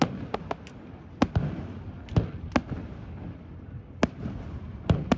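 Aerial firework shells bursting overhead: about ten sharp bangs at uneven intervals, some coming in quick pairs, over a low continuous rumble. The loudest bang comes about three-quarters of the way through.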